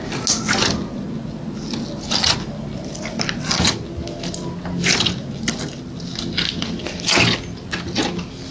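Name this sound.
slime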